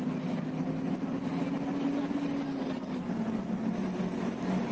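Motor vehicle's engine running steadily under a wash of tyre and road noise, heard from inside the vehicle at highway speed; the engine pitch rises a little about one and a half seconds in, drops back a second later, and steps up again near the end.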